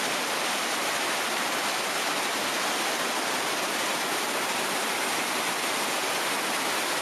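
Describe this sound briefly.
Whitewater rapid rushing steadily: a dense, even wash of churning water with no breaks.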